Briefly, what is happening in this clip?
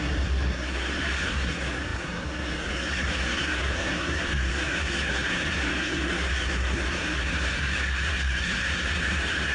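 Sport motorcycle engine running at speed, its pitch rising and falling as the bike speeds up and slows, under heavy wind rumble on the microphone.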